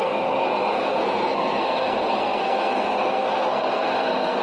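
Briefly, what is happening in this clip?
Radio-controlled Liebherr 970 model hydraulic excavator working with its timber grapple: a steady mechanical hum and whir whose higher tones slowly shift in pitch as the boom moves.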